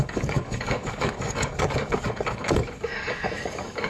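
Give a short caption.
Handling noise of gloved hands working a hose off a fitting at a snowmobile carburetor: scattered clicks, light knocks and rustling.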